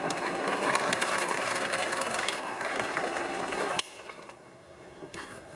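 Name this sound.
drill press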